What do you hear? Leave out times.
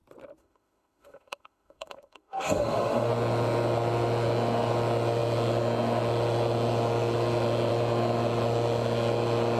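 Electric motor and propeller of a HobbyZone Super Cub RC plane, picked up by a camera on the plane itself. A few faint handling knocks come first.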